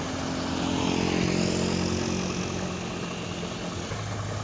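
Diesel engines of an Iveco Trakker truck towing a loaded Renault truck uphill, running steadily under load. A motor scooter passes close by, and the sound swells for the first couple of seconds before easing off.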